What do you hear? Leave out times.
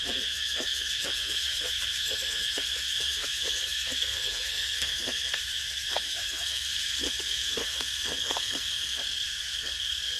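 A steady high-pitched chorus of insects, with frequent short clicks from close-up chewing of food.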